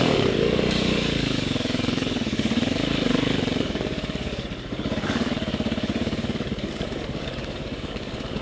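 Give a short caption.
Dirt bike engine ridden along a rough trail, revving up and down with the throttle.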